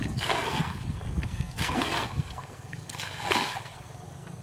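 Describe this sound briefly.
Water being bailed out of a shallow muddy ditch with a plastic bucket.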